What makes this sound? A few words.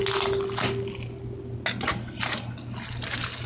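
plastic wrapping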